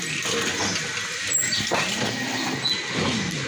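A motor vehicle running close by, with a few sharp knocks.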